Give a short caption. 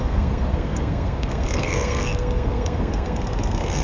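Spinning reel being cranked to retrieve a small jig.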